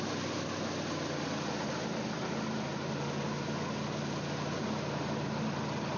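Airboat's engine and air propeller running steadily at speed, a loud, even sound with a low hum.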